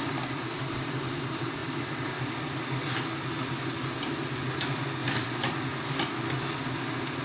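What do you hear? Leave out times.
A spatula scraping and knocking against a frying pan as flour is stirred into hot water to make a dough.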